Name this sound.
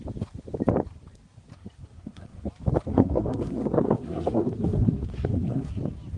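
horse hooves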